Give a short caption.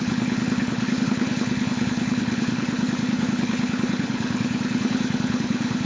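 Yamaha XV400 Virago's air-cooled V-twin engine running.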